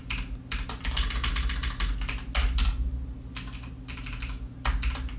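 Typing on a computer keyboard: irregular key clicks, thinning out for a moment past the middle, over a faint steady low hum.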